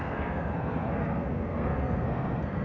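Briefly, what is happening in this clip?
Jet engines of a departing Airbus A320 climbing out overhead: a steady rumble that builds slowly.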